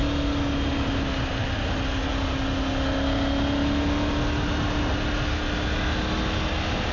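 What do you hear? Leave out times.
Triumph Tiger 900 Rally Pro's three-cylinder engine running on the move, its pitch rising and falling repeatedly as the revs change through the bends, over a steady rush of road and wind noise.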